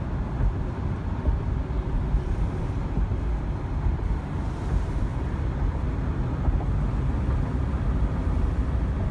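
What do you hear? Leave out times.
Steady low road rumble of a car driving, heard from inside the cabin: tyre and engine noise.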